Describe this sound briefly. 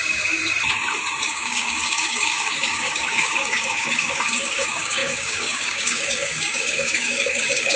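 Water pouring into a cooking pot of tilapia and eggplant pieces.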